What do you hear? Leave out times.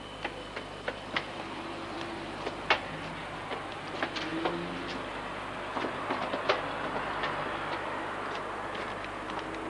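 A passing motor vehicle.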